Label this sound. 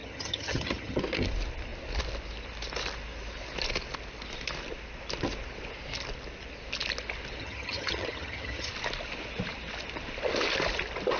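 wading footsteps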